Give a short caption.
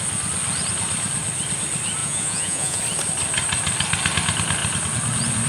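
Outdoor ambience: a steady high-pitched drone and scattered short chirps over a low rumble.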